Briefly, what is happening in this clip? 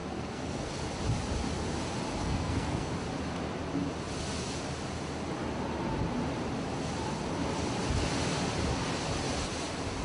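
Steady mechanical rumble of a river barge ferry loaded with dump trucks as it comes in to the bank.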